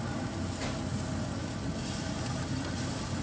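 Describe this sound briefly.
A steady, even mechanical rumble, engine-like, with a faint hiss above it.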